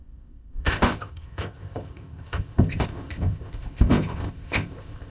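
Twin rear doors of a Vauxhall Combo van being unlatched and swung open from outside, heard from inside the empty metal load area: a run of clicks, knocks and rattles starting about half a second in.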